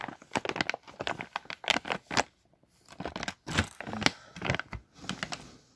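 Clear plastic zip bag crinkling and rustling as it is handled, in irregular bursts with short pauses, fading out near the end.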